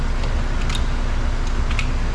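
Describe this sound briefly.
Steady low hum and hiss of body-shop background noise.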